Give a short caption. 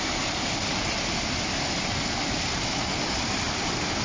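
The Keila waterfall: river water pouring over a wide rock ledge in a steady, unbroken rush that does not change.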